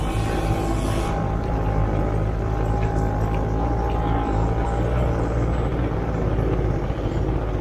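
Quad bike (ATV) engine running steadily as it rides across sand.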